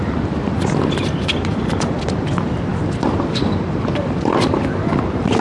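Tennis rally on a hard court: sharp hits of rackets striking the ball and the ball bouncing, one every second or two, with two loud hits close together near the end.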